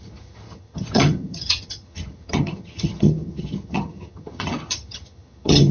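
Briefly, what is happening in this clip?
White PVC fitting being screwed by hand into an AC unit's condensate drain port, making faint scrapes and small clicks.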